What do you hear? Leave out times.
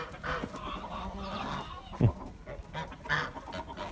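Farmyard poultry calling: scattered short squawks and clucks.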